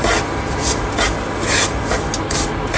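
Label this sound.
spatula stirring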